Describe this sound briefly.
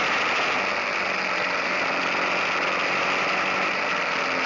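KTM 1050 Adventure's V-twin engine running under way, heard up close from the crash bar beside the engine and road, over steady wind and road noise. Its pitch rises and falls gently as engine speed changes.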